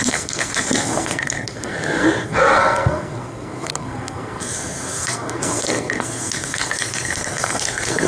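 Aerosol spray-paint can spraying, a steady hiss from about halfway through, among scattered clicks and rattles.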